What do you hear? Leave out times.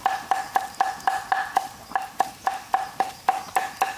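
Cleaver chopping and mincing food on a round wooden chopping board.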